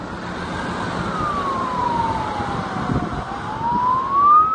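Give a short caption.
Emergency vehicle siren wailing.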